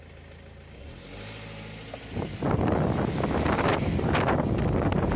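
Car engine running, its pitch rising about half a second in as the car pulls away. About two seconds in, loud wind starts buffeting the phone's microphone.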